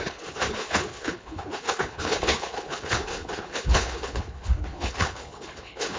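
Nerf blasters firing foam darts: a quick, irregular series of clicks and knocks as darts go off and hit the walls and furniture, with a couple of heavier thumps about halfway through.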